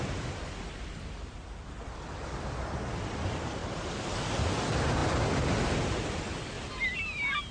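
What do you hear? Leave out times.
Sea surf washing in and breaking on rocks, with wind.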